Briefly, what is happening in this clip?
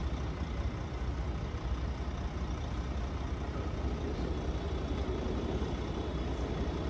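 Steady New York street traffic with a deep rumble of heavy vehicles such as trucks and buses running.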